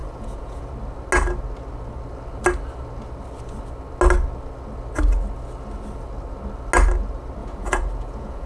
Sound effects > Objects / House appliances
OBJCont-Blue Snowball Microphone Aluminum Can, Pick Up, Put Down Nicholas Judy TDC
An aluminum can picking up and putting down.
aluminum, Blue-brand, foley, put-down